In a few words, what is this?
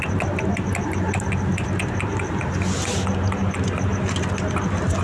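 clicks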